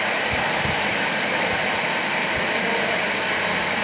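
Steady hiss of background noise, with a few soft low knocks of chalk writing on a blackboard.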